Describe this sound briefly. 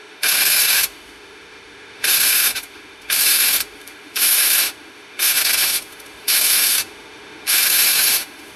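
Titanium Easy-Flux 125 flux-core wire-feed welder laying a row of short stitch welds on a steel angle bracket.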